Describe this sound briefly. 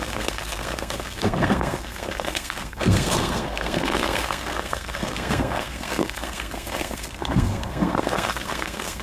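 Hands crushing and raking through a tray of crumbled gym chalk: a continuous soft crunching and crumbling of powder and small lumps, with irregular sharper crunches as pieces break between the fingers.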